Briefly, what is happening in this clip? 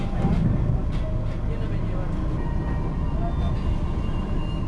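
Commuter train running along the rails, heard from inside the carriage: a steady low rumble with scattered clicks from the wheels and track.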